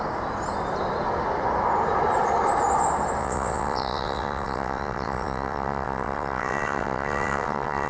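A crow cawing a few times in quick succession in the second half, over a steady low background rumble, with small birds chirping faintly earlier on.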